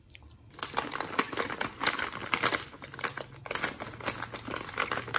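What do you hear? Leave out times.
Plastic cookie-packet wrapper crinkling as it is handled.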